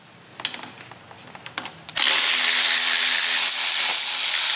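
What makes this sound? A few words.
power tool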